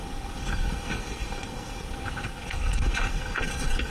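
Several sharp clicks and knocks in quick succession from about two-thirds of the way in, from gear being handled in a small inflatable boat, over a faint steady background.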